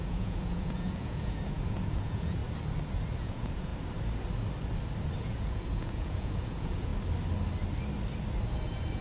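Steady low rumble of distant city traffic picked up by an outdoor nest-camera microphone, with faint short high chirps now and then and a few thin high tones near the end.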